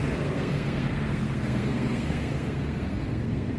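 Steady low engine hum of street traffic.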